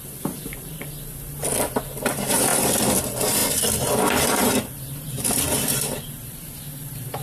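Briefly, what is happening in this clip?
Sheet-metal ballast box and hand tools being handled on a workbench: scattered clicks and knocks.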